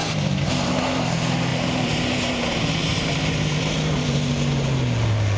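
Jeep TJ Wrangler engine running hard under load as the Jeep climbs a steep dirt hill. The engine note holds steady, then drops in pitch about four and a half seconds in.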